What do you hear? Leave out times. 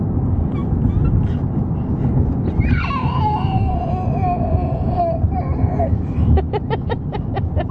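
A toddler's voice making long, held squealing calls with a growly, death-metal-like edge, several of them.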